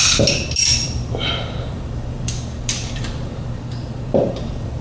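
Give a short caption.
Metal hand tools clinking and tapping together: a socket, extension and wrench being sorted out and handled.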